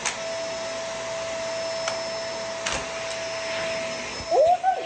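Upright bagless vacuum cleaner running steadily over a tile floor, its motor whining at one even pitch with a few light clicks. Near the end several short, loud squeals rising and falling in pitch sound over it.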